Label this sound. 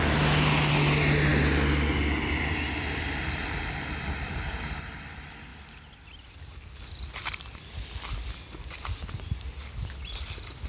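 vehicle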